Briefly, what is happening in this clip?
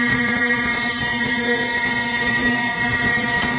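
Simplex 4051 24-volt DC fire alarm horn sounding, set off from a pull station.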